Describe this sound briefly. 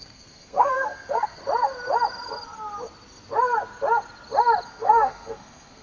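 Black-backed jackals calling: two quick runs of short rising-and-falling yelps.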